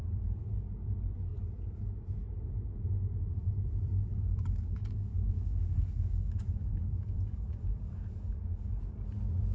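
Steady low road and tyre rumble heard inside a car's cabin as it drives along a town street, with no distinct engine note.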